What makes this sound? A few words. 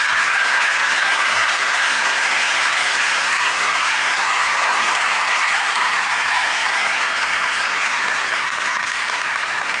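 crowd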